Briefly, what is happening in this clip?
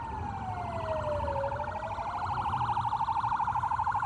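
Police vehicle sirens.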